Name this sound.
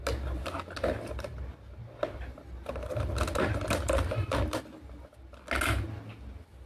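plastic toy pieces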